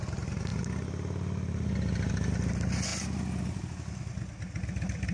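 Harley-Davidson touring motorcycle's V-twin engine running at low speed through tight cone turns, getting louder as it comes close, easing off about four and a half seconds in and picking up again near the end.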